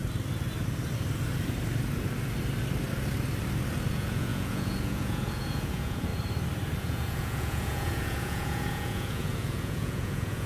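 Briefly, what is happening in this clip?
Steady rumble of dense motorbike and car traffic on rain-wet asphalt.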